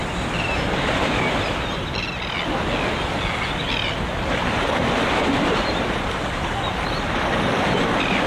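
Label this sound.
waves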